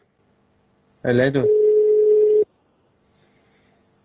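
A short spoken syllable, then a steady telephone line tone lasting about a second that cuts off sharply, leaving a faint hum.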